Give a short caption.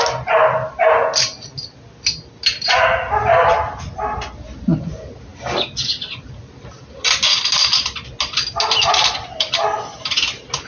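Scattered metal clinks and knocks as the parts of a stripped four-cylinder engine block are handled, with a mallet tapped on the crankshaft, over short animal calls in the background.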